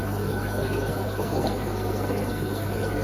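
Aquarium filtration running in a fish room: steady water splashing and bubbling over a steady low hum.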